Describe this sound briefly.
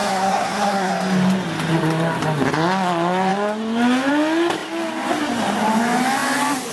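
Group B rally car engines, an Audi Sport Quattro among them, revving hard and falling back in pitch again and again through gear changes as the cars pass on a tarmac stage. Several short passes follow one another.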